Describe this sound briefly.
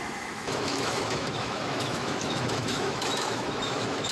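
Miniature ride-on Garratt steam locomotive running along a garden railway, growing louder as it comes closer.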